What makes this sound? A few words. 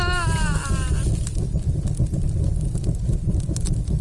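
wailing cry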